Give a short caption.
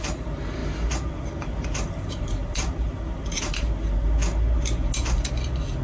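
Scattered small sharp clicks and taps of a plastic model-kit part and its holding stick being handled on a cutting mat.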